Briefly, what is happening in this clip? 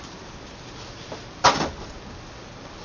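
A handful of short knocks and clunks from plastic and metal gear being handled and set down (an OxyClean tub, a plastic funnel, a cleaning rod on a cordless drill), over a steady background hiss.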